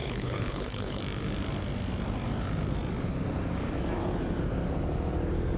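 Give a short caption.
Motor scooter's engine running steadily as it rides along the road: a low, even engine hum with road and wind noise over it.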